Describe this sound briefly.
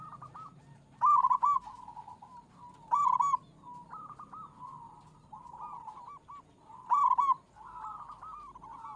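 Zebra dove (perkutut) cooing: repeated trilled coo phrases.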